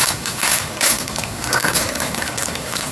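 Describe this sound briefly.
Plastic Dayan+MF8 pentahedron twisty puzzle being turned and scrambled by hand: irregular clicking and scraping of its layers.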